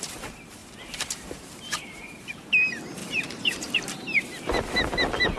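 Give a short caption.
Ospreys calling at the nest: short, rising whistled chirps in scattered groups.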